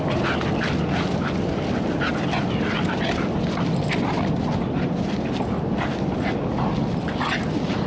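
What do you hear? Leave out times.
Two dogs play-fighting.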